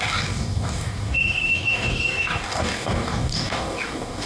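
Water lapping and dripping under a rock overhang, with irregular small splashes and drips that echo. A thin, steady high whistle lasts about a second, starting a little under one and a half seconds in, and a louder splash comes near the end.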